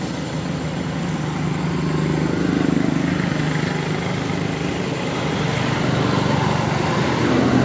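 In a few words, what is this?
vehicle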